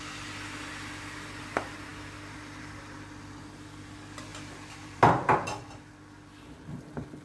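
Crepe batter sizzling as it is poured into a hot, oil-brushed nonstick frying pan, the sizzle fading over the following seconds. A light tap of the steel ladle about one and a half seconds in, and a couple of louder knocks on the pan about five seconds in, over a steady low hum.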